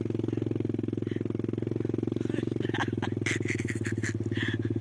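Quad bike (ATV) engine running at a steady speed close to the microphone, an even, unbroken engine note.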